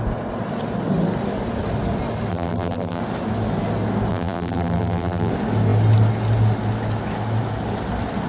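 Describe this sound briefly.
Steady hiss of falling rain.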